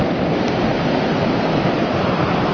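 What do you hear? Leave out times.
Steady rush of a fast-flowing mountain creek running over rocks and small rapids, close by.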